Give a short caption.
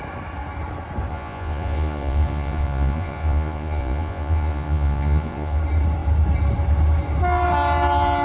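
Air horn of an approaching Indiana & Ohio Railway locomotive, sounding several notes at once.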